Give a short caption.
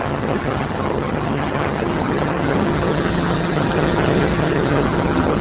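Atlantic surf breaking and washing up the sand at the shoreline.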